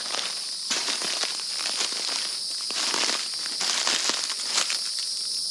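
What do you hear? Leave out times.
Footsteps crunching irregularly through dry leaves and brush, over a steady high-pitched drone of insects.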